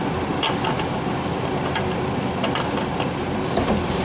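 Oil filter being spun off its housing by hand, with a few faint clicks and light taps over a steady low hiss.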